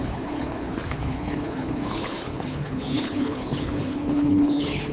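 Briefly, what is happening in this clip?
Birds chirping briefly over low, steady held tones.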